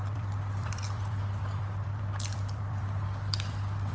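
Eating by hand: a few short wet clicks of chewing and of fingers working potato curry and poori on a plate, over a steady low hum.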